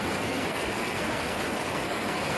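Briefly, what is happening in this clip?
A stream rushing steadily: an even, unbroken hiss of flowing water.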